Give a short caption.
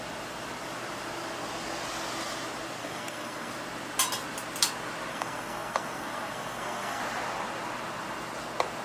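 Steady hum of kitchen machinery with a few sharp clicks and clinks of utensils and plastic containers as a crepe is filled and folded.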